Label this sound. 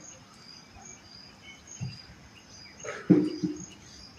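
ambience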